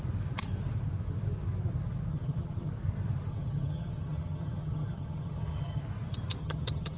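Steady, high-pitched insect drone over a constant low rumble. A single sharp click comes about half a second in, and a quick run of about seven clicks comes near the end.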